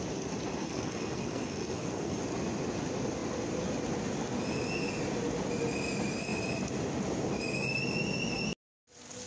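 Heavy rain pouring down on an umbrella and a flooded sidewalk, a loud steady hiss. In the second half a few short high-pitched squeals rise over it. The sound cuts off suddenly near the end.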